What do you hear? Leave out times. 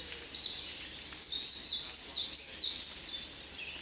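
Several songbirds singing and calling, overlapping chirps and trills that come and go in bouts.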